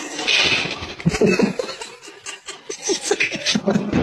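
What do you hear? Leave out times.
A puppy vocalizing in several short sounds.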